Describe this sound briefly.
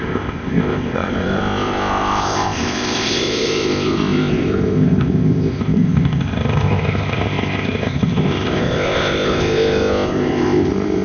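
WSK 125 motorcycle's two-stroke single-cylinder engine revving hard as it is ridden close by, its pitch climbing and falling with each burst of throttle.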